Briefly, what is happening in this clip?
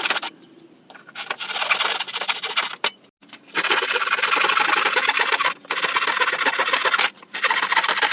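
Hand saw ripping a long wooden board lengthwise, stroke after stroke. It starts with quick short strokes.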